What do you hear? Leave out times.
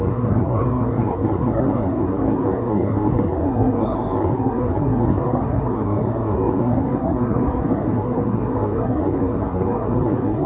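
Steady low rumble of downtown city ambience: distant traffic blended with a constant mechanical hum, with no distinct nearby events.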